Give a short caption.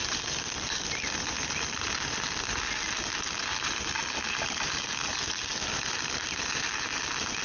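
Slices of meat sizzling as they fry in oil in a small metal camping pot, a steady hiss with occasional light clinks of a spoon against the pot as more slices go in.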